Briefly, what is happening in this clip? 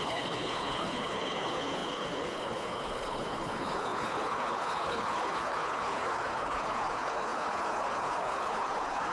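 Subway train running on the rails.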